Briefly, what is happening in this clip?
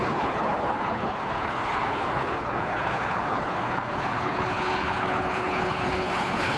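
Motorway traffic passing below: heavy lorries and cars making a steady rush of tyre and engine noise, with a lower drone that swells and fades as individual lorries go by.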